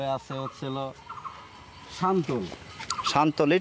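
Men's voices talking in short, quick phrases, with a brief pause about a second in.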